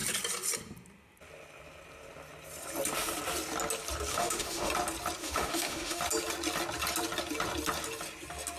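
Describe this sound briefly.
Metal wire whisk stirring a chocolate syrup mixture in a steel pan.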